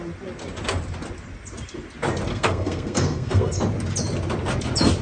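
Birds chirping, with a few short, high, falling chirps in the second half, over soft knocks and scuffs from rabbits moving about a wooden hutch with a wire-mesh floor.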